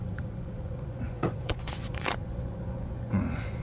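A bearing's rubber seal being pressed back into place by hand, snapping in with three sharp clicks within about a second in the middle, the second the loudest. A steady low hum runs underneath.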